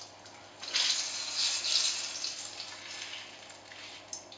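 Batter-coated apricots sizzling in hot oil in a small frying pan, the sizzle swelling about a second in and easing off toward the end. A few light clicks of forks against the pan.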